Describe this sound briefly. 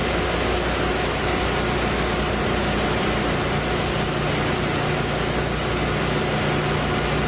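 Ship's engine room during a main-engine air blow: the large slow-speed marine diesel is turned over on compressed air, giving a steady loud hiss of air over the hum of running machinery. The noise holds level.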